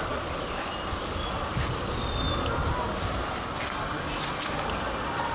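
Garden ambience with a steady high drone of insects, broken by a few sharp clicks of hand work in the bonsai's branches, the clearest two about four and a half seconds in.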